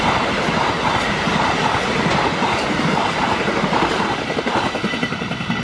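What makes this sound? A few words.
train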